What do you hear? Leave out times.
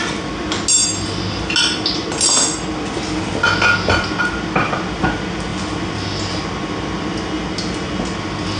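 Dishes and cutlery clinking and clattering on a kitchen counter.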